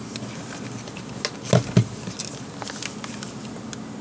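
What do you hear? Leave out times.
A precision screwdriver driving small screws back into the plastic case of a Garmin nuvi 1690 GPS, with the unit handled in the hands: scattered light clicks and ticks.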